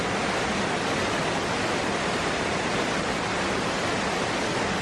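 Waterfall pouring down themed rockwork: a steady, even rush of falling water.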